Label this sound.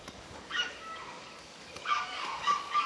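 dog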